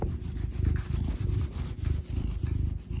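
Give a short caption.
Domestic cat purring continuously, very close to the microphone.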